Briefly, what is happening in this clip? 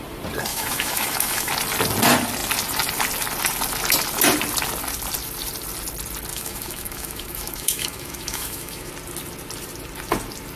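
A nikujaga stew simmering in a stainless steel pot, bubbling quietly, while the glass lid and wooden chopsticks knock and tap against the pot as it is uncovered and stirred.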